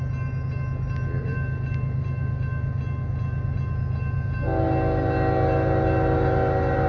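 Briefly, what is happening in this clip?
Railroad crossing warning bell ringing steadily over a low rumble.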